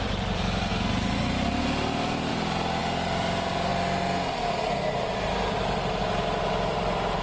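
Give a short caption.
Freshly rebuilt Fiat 500 F 499cc air-cooled two-cylinder engine driving by, revving up and easing off so that its pitch climbs and drops several times.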